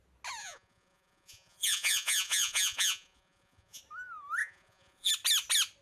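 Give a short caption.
Male Indian ringneck parakeet calling. A single falling call comes first.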